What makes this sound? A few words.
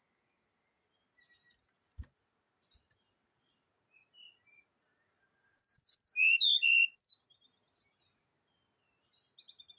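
flycatcher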